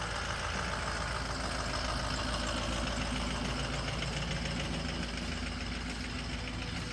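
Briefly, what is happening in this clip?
Ford cutaway truck's diesel engine idling steadily.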